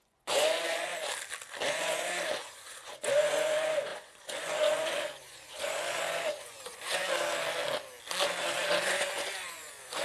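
Handheld immersion (stick) blender run in about seven short pulses, chopping fresh green herb leaves in a tall glass beaker. Each pulse is a motor whine that spins up, holds and winds down. The pulsing starts just under half a second in.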